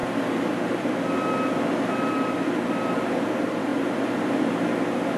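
Steady industrial hum of a machine shop around a powered-up CNC lathe, with three short high beeps starting about half a second in.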